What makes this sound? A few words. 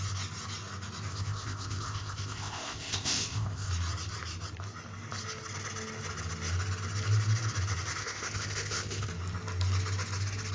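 eraser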